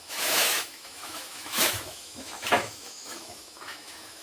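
A short scraping swish, then two sharp knocks about a second apart, followed by a few fainter taps: objects being handled and set down.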